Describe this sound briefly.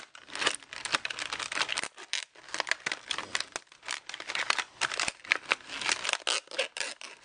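Trash Pack toy packaging being opened by hand: plastic and paper wrapping crinkling and tearing irregularly, with a few short pauses.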